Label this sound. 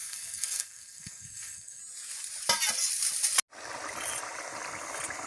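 boiling curry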